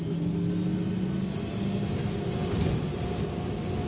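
VMZ-5298.01 trolleybus running along the street, heard from inside the passenger cabin: a steady rumble of the body and road with an even electric hum from the traction drive.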